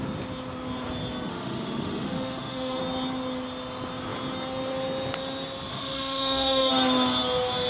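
Small propeller motor of a radio-controlled foam model plane running in flight, a steady hum that grows louder about six seconds in and drops slightly in pitch as the plane passes.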